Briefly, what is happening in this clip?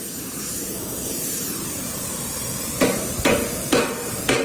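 Hammer blows ringing on a steel exhaust pipe as it is shaped to fit, over the steady hiss of an oxy-acetylene torch.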